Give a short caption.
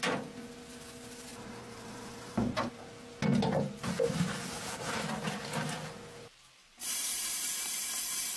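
Clinks and knocks of small metal parts and glass over a steady faint hum.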